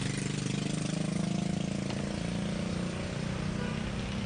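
A motor vehicle engine running steadily at low revs, a continuous low hum with a fast even pulsing.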